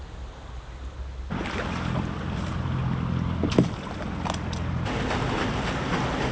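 A boat's engine running steadily on the river, starting about one and a half seconds in and fading out around five seconds, with water splashing and a few light knocks over it.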